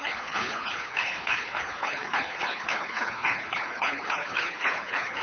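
Audience applause that settles into steady rhythmic clapping in unison, about three claps a second.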